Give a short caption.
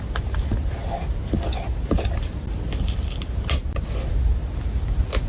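Small scissors snipping flower stickers out of a clear plastic sticker sheet: scattered short, crisp cuts.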